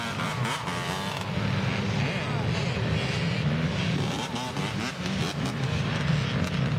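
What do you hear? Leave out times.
Many ATV and dirt-bike engines running and revving at once, with a crowd's voices over them.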